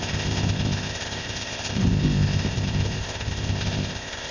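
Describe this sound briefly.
Super 8 film mechanism running with a rapid mechanical rattle.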